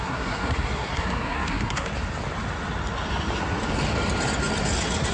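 Steady low rumble and road noise of a moving vehicle, with a few light ticks a second or two in.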